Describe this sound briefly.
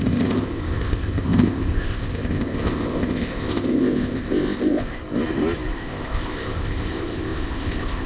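Dirt bike engine heard from on the bike itself, its revs rising and falling constantly as the rider works it along a rough, technical trail.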